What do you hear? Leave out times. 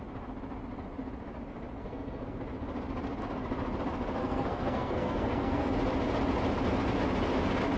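A steam locomotive approaches and grows steadily louder as it nears.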